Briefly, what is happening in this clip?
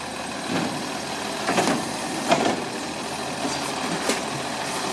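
Compressed-natural-gas garbage truck engine running while the Labrie Automizer automated side arm grabs and empties wheeled trash carts, with repeated knocks and clanks as the carts are handled.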